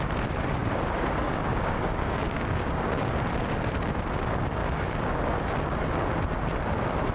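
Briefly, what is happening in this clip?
Loud, steady wind rush buffeting the microphone of a camera riding on a HobbyKing SkyEye FPV plane in flight, mixed with the plane's electric motor and propeller.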